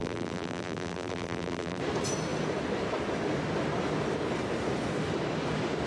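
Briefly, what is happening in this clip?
Covered hopper cars of a long freight train rolling steadily past: a continuous rumble of steel wheels on rail, with a few brief, faint high squeals from the wheels.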